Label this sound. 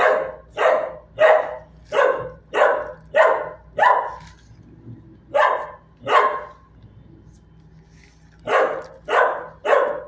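dog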